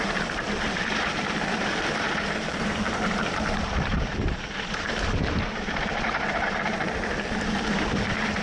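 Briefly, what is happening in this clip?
Mountain bike coming fast down a loose gravel and stone track: the tyres crunch and rumble over the stones and the bike rattles throughout, with a few harder knocks from bumps.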